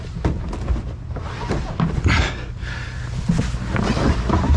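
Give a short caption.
Green rubbery pit carpet of an AMF 82-30 pinsetter being pushed and flexed around the pit board by gloved hands.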